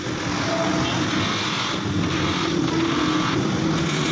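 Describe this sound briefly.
Electric bench polisher motor running steadily, its spinning foam buffing pad pressed against a plastic headlight lens to polish it.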